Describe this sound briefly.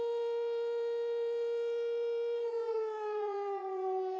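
American Signal T-121 outdoor warning siren sounding its noon test.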